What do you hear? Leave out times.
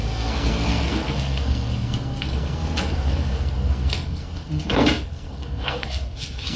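A hybrid battery pack's bus bar piece being pulled out by hand.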